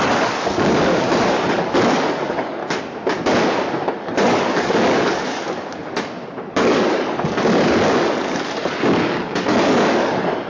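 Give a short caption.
Many fireworks and firecrackers going off all over a city at once: a loud, unbroken crackle of overlapping bangs and pops with hardly a gap.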